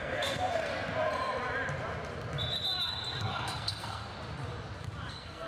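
Gym sounds of a half-court basketball game: a basketball bouncing on the hardwood floor and scattered knocks, under the chatter of players and spectators echoing in a large hall. A high thin squeal lasts about a second, starting about two and a half seconds in.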